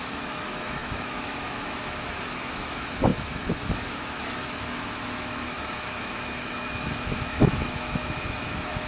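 Large fire truck's engine running at low speed as it inches through a tight turn, heard from a distance as a steady rumble mixed with street hum. Two short, louder sounds stand out, about three and a half and seven and a half seconds in.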